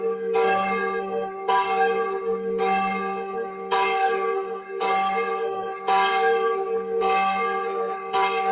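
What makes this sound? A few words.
church bell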